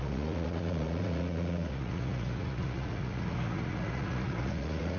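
BMW M3 GTS's 4.4-litre V8 running at low revs as the car pulls away slowly, the engine note stepping up and down a few times.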